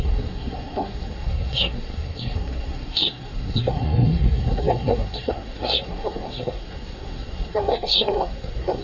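Sparrows giving several short high chirps, and bursts of rapid pecking at bread wedged in a tent guy line. The pecking carries unnaturally loudly through the line into the tensioned tent pole that holds the camera, and comes through as quick runs of knocks.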